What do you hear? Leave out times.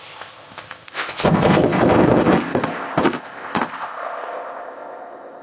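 Large 200 mm (8-inch) firework shells bursting.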